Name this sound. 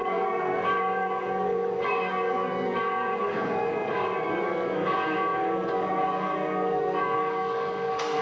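church bell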